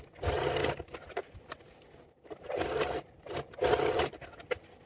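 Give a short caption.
Domestic sewing machine running in several short bursts with pauses between, stitching short corner seams through fabric with a backstitch at each end.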